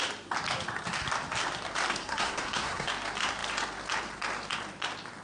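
Church congregation clapping: a dense scatter of hand claps that thins out and dies away near the end.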